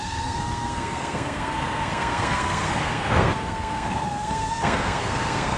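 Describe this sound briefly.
Steady high-pitched whine of a racing drone's motors.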